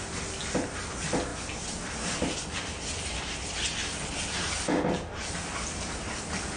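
An abrasive pad hand-sanding a painted car front guard: repeated scrubbing strokes, with a few knocks, the loudest about five seconds in.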